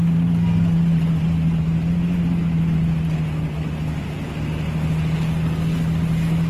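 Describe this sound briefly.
Tanker truck's diesel engine labouring up a steep, wet climb, a loud steady drone.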